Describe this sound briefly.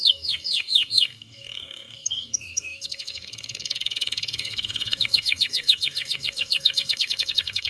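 Domestic canary singing long rolling trills of very fast repeated notes, phrase after phrase.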